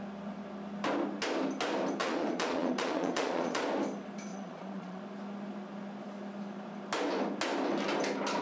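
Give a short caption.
Ball-peen hammer striking the sheet-metal edge of a welded-in truck bedside patch panel, working it into line.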